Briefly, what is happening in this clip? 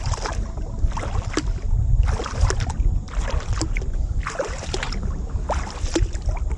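Double-bladed kayak paddle dipping and pulling through river water in regular, evenly paced strokes, each with a splash.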